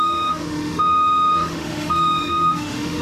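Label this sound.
skidder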